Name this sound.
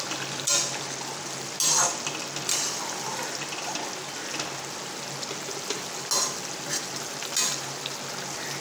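frying pan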